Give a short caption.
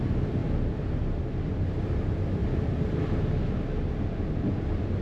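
A harbour ferry under way: its engine running with a steady low drone, mixed with water rushing past the hull and wind buffeting the microphone.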